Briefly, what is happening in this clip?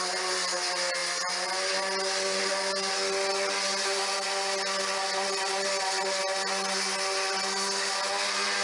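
Electric orbital sander running steadily on a primed cabinet door, its motor hum wavering slightly in pitch as it is pressed and moved over the surface.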